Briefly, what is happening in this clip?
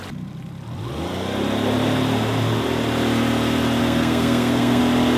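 Mercury tiller outboard motor running, briefly cut.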